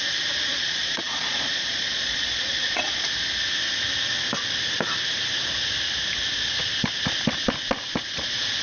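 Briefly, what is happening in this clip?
Cleaver chopping raw pork on a wooden cutting board to mince it. A few scattered strokes come first.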